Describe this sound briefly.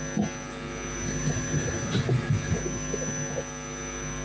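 Steady electrical hum on an open microphone.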